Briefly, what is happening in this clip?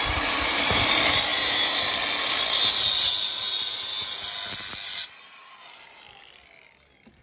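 Cordless angle grinder cutting through a worn-out steel winch cable from an ATV plow.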